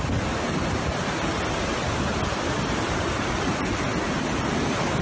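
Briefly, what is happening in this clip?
Steady rush of surf breaking on a beach, mixed with wind blowing on the microphone.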